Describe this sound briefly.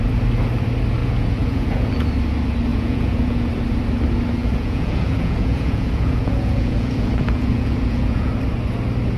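A steady, low engine drone.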